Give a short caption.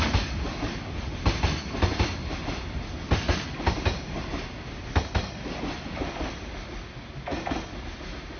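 Container freight train wagons clattering over the rail joints as the last wagons pass, in rhythmic wheel clicks.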